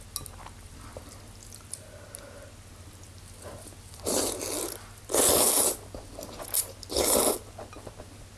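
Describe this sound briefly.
Close-miked eating of ramen noodles.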